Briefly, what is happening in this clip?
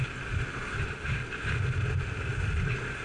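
Dog sled gliding along a packed snow trail: a steady hiss of the runners on snow, with irregular low thumps and a few sharper knocks as the sled bumps along.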